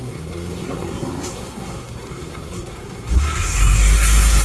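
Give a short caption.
Dump truck diesel engines running as the raised beds tip out loose fill soil.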